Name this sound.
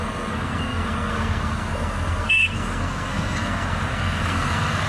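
excavator engine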